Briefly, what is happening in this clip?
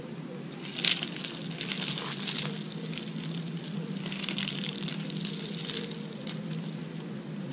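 Radio-controlled scale crawler truck driving over dirt and dry leaves: a steady hum from its motor and gears.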